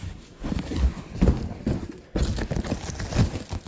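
A cardboard moving box being handled and set down with irregular knocks and thumps, then packing tape ripped off its lid.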